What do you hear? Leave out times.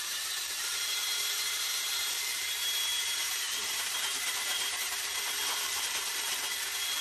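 Handheld power drill spinning a paddle mixer through self-leveling cement slurry in a plastic bucket.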